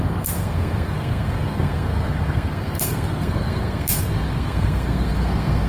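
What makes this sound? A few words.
scissors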